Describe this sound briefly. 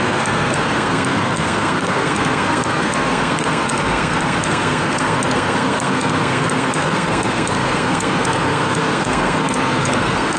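Socorex automatic syringe being pumped over and over.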